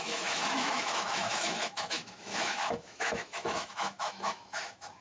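Hands rubbing and patting a disc of semolina-coated harcha dough on a wooden platter to flatten and smooth it. A faint, gritty rubbing runs for about two seconds, then breaks into short separate strokes.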